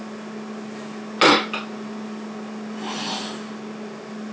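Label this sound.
plate and glass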